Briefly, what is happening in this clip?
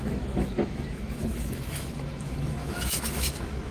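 Utensils clinking and knocking against each other as they are handled and set in place, with a scattering of separate sharp clinks at uneven intervals over a steady low background rumble.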